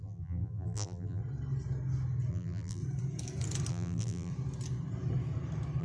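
Sharp clicks and light crackles of a metal tool and plastic pry picks working under the cracked back glass of a Huawei Honor 9 Lite as it is pried off. There is one strong click about half a second in and a cluster of smaller ones in the middle, over a steady low hum.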